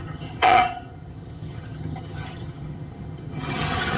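Kitchenware knocks once on the counter about half a second in, a sharp clank with a short ring. Near the end there is a soft scraping.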